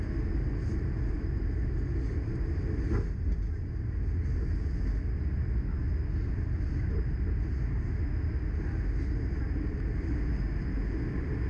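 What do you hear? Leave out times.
Streetcar running along its rails, heard from on board: a steady, loud rumble of wheels and motors.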